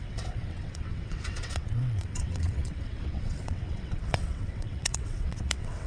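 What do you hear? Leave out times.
Wind buffeting the microphone as a steady low rumble, with scattered light clicks and knocks throughout.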